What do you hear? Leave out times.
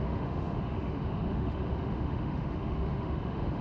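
Kintetsu 22000-series limited express heard from inside the car while running at speed: a steady rumble of wheels on rail with a few light clicks.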